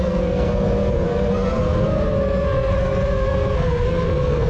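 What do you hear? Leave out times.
FPV quadcopter's motors and propellers whining in flight, the pitch wavering up and down with throttle, over low wind rumble.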